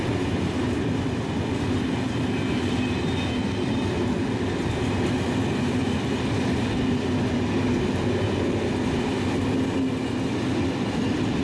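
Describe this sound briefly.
SNCF Corail passenger coaches rolling past on the rails, a steady rumble of wheels with some rhythmic clacking.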